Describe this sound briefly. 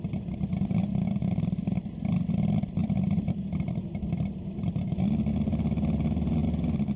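Radial engine of a Muscle Bipe RC model biplane running on the ground with its propeller spinning, for a final pre-flight engine check. It runs steadily, with the throttle changed several times.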